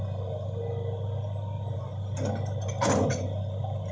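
Hitachi crawler excavator's diesel engine running steadily, with a short crash of brush and wood about two and a half seconds in and a louder one about three seconds in as the bucket pushes into felled trees.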